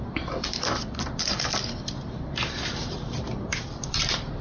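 Blank paper cards being handled, a few short, crisp paper rustles.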